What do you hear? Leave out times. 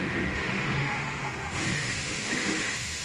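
Ride noise from a dark boat ride.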